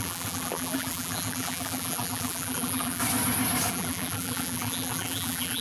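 Steady outdoor background noise with a constant low hum, a single sharp click just under half a second in, and a few short high chirps near the end.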